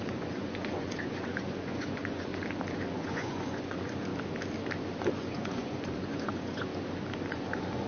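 Domestic cat chewing and crunching small dried fish from a bowl: irregular small crunches, with one louder knock a little past halfway, over a steady low hum.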